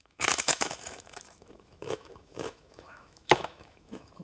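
A crisp corn tostada topped with shrimp ceviche bitten into: a burst of loud crunches, then crunchy chewing, with one sharp crunch about three and a half seconds in.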